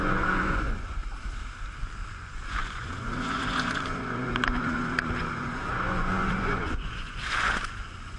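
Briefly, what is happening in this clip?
Jet ski engine running under way, its pitch climbing and falling again and again as the throttle changes.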